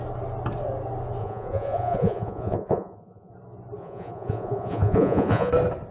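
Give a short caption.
Kitchen handling noises over a steady low hum.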